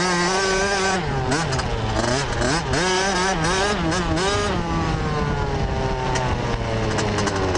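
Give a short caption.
Motocross bike engine revving up and down as it is ridden hard around the track, heard close from a camera mounted on the handlebars.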